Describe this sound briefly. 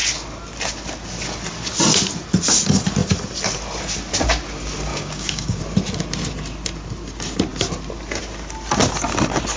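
Scattered clicks, taps and brief rustles of cables and plastic connectors being handled and plugged in on a tabletop.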